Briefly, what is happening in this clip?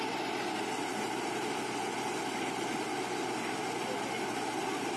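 JCB JS81 excavator's diesel engine running steadily.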